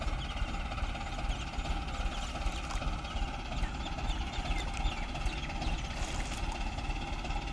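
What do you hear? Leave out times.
Mahindra tractor diesel engine running at a steady speed, with an even low pulsing throughout.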